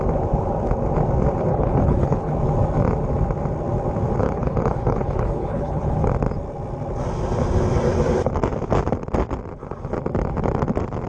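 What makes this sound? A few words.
wind noise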